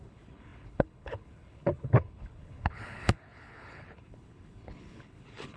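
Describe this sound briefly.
Handling noise from a handheld camera being moved about.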